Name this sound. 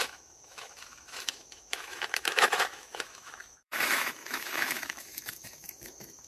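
rustling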